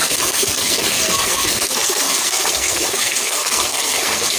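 Water trickling steadily from a tiered stone garden fountain into a rock-lined pond.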